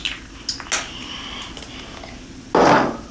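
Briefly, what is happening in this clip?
Hands handling a lip balm and the cardboard calendar box.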